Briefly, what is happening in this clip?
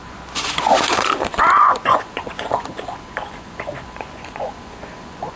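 Chewing and biting sounds for a toy dragon eating another toy.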